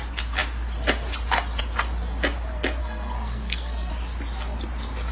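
Close-miked eating sounds: a person chewing fried rice noodles and ham slices, with many sharp mouth clicks and smacks, over a steady low hum.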